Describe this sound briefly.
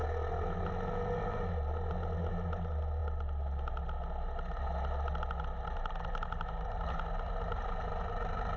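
Single-cylinder four-stroke engine of a KTM 525 EXC enduro bike running under load, its note rising and falling with the throttle.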